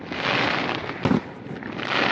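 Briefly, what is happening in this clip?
Aerial fireworks going off in a steady run: a hissing rush.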